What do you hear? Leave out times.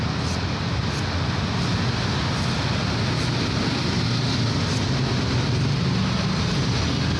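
Steady road traffic noise.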